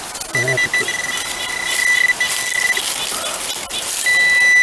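Handheld metal-detecting pinpointer sounding a steady high tone as its tip is worked through the loose soil of a dig hole, signalling a metal target, here a piece of copper. The tone comes on about half a second in, drops out for about a second past the middle, and returns near the end, over scraping of soil and dry leaves.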